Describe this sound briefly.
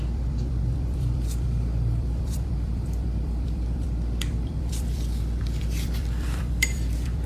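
A steady low hum with faint, scattered light clicks and taps.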